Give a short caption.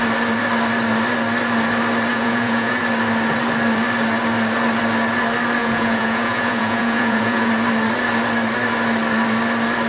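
Loud countertop blender running, mixing milk, chocolate powder, sugar and butter. The motor starts at once.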